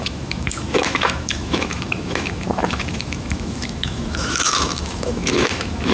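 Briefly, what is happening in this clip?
Close-miked biting into and chewing large fresh strawberries: juicy bites and wet mouth clicks and smacks, with a few louder bites spread through.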